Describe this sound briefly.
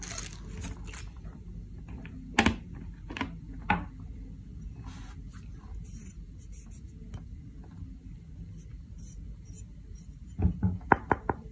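Handling of a metal headphone stand and its clear plastic packaging tray.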